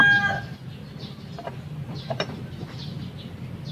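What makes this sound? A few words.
rooster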